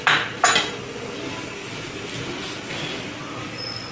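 Two short metallic clinks about a third of a second apart near the start, as a hand mixing gram flour knocks against a stainless steel plate. After that only faint sounds from the mixing.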